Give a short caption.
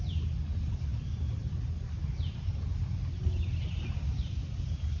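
Birds calling over a steady low rumble.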